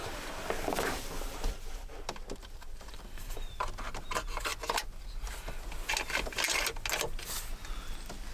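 Clothing rustling and gear clicking and knocking as a rifle is handled in a cramped box blind, in irregular clusters over a steady low rumble.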